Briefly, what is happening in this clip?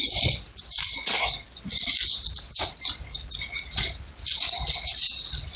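Hands scraping and rummaging through loose, dry earth around rusted buried objects: irregular bursts of gritty scraping and rustling with a few sharp clicks.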